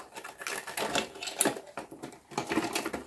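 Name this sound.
handling noise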